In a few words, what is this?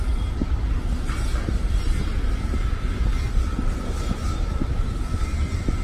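engine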